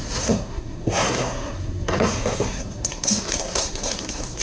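Unboxing handling noises: a few light knocks and clicks with soft rustling of packaging as a laptop in its plastic film and its cardboard box are moved about on a wooden table.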